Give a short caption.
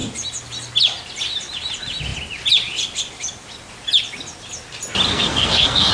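House finches chirping at the nest: the adults' twittering calls and the nestlings' high, rapid begging calls while being fed. The chirping runs on in several stretches that switch abruptly between a fast, even, very high trill and lower, irregular twittering.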